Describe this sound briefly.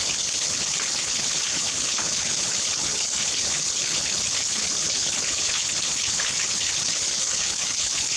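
Steady rain: a dense, even hiss of falling water that holds level throughout.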